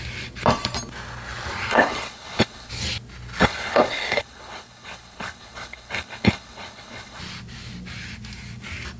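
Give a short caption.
A chef's knife cuts the peel off an orange on a wooden cutting board.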